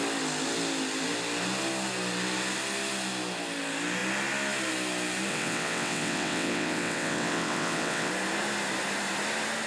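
Super modified two-wheel-drive pulling truck's engine running flat out under load as it drags the sled, its pitch wavering up and down as the truck hops with the front wheels in the air. Near the end the pitch falls and the sound drops away sharply.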